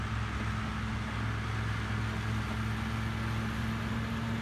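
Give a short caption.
Diesel tractor engine running steadily under load, driving a PTO forage harvester that cuts and blows grass.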